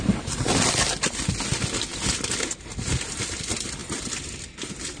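Rustling and crinkling handling noise with scattered light clicks, strongest about a second in.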